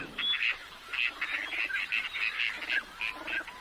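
Ducks calling: a quick, uneven series of short calls, several a second, with a few lower calls past the middle.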